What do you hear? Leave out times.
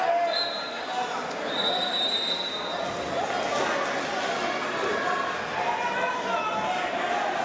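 Spectators in a gym crowd talking and shouting over one another throughout. A few short referee's whistle blasts come through.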